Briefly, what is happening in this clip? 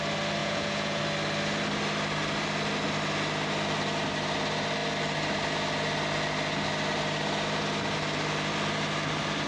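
Suzuki Kei's engine running steadily in gear, turning the bare front hub and brake disc with the wheel off, heard close to the hub as a continuous mechanical drone. The car is being run for a knocking that shows under braking load.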